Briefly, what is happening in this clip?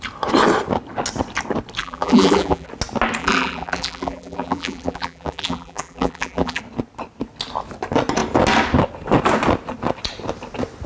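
Close-miked eating of ramyun: wet slurping of noodles and broth with chewing, in repeated noisy bursts, and sharp clicks of a spoon against a metal ramen pot.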